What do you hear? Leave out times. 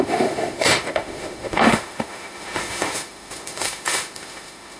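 Glass teapot and its plastic lid and infuser basket being handled: a series of clinks and knocks.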